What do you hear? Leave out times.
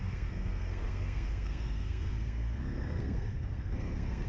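Honda CRF dual-sport motorcycle's single-cylinder four-stroke engine being ridden, its revs rising and falling through the gears. There is heavy wind rumble on the microphone.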